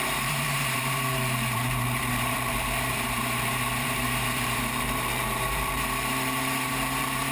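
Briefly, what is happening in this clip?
Spec Racer Ford race car engine at racing speed, heard from the open cockpit with wind and road noise. The engine note holds steady for long stretches and dips and climbs in pitch several times with lifts, throttle and gear changes.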